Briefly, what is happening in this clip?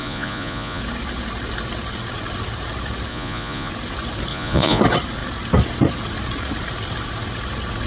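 Gram-flour pakoras frying in hot oil in a pan: a steady sizzle, broken now and then by sharp clicks and pops, a few of them in quick clusters.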